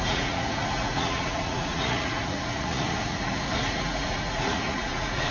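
USA S160 2-8-0 steam locomotive running slowly into a station. A steady rumble with a soft, regular beat a little more than once a second.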